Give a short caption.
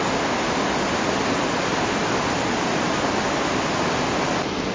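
Steady loud rushing of water, a continuous even roar.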